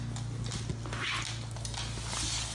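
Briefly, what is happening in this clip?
German Shepherd lapping a babyccino of frothed milk from a ceramic bowl.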